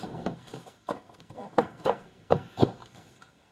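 Hard plastic kayak parts being handled: a series of light knocks and scrapes, with some rubbing between them.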